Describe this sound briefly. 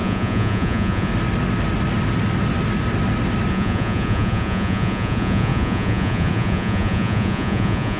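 Steady engine and propeller drone with rushing airflow, heard from inside the cockpit of a DynAero MCR01 ultralight in level flight.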